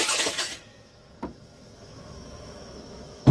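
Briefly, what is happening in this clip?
Kitchen handling sounds.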